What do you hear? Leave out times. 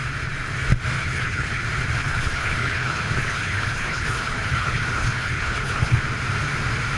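Skis running over packed snow at speed, with wind buffeting the camera's microphone: a steady rush over a low rumble.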